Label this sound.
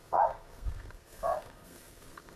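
dog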